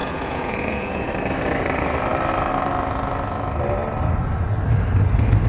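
Motorcycles riding past with the engine note shifting in pitch. A low rumble grows louder about four seconds in.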